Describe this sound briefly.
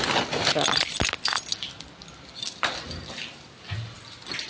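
A bunch of keys jangling and clinking.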